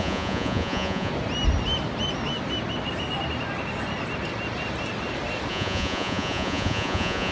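Steady rush of ocean surf, with a bird giving a rapid run of high, arched chirps, several a second, from about a second in. A single low thump sounds about a second in.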